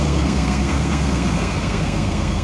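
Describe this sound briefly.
Motor vehicle engine running with road noise while driving slowly along a street.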